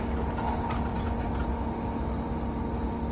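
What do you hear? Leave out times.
Running noise inside a moving passenger train carriage: a steady low rumble with a constant hum over it. A few faint clicks come through now and then.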